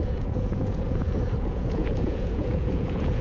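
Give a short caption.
Wind rushing over the camera's microphone while a mountain bike is ridden fast, with a steady rumble of tyres on the track and scattered light rattling clicks.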